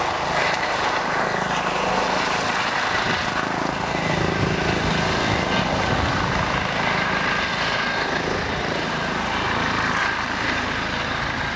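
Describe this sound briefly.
Eurocopter EC135 helicopter's rotor and twin-turbine engines running steadily as it climbs away after take-off, with a steady high whine above the rotor noise.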